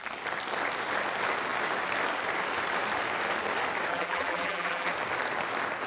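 A conference hall audience applauding, steady clapping that begins abruptly and tails off slightly near the end.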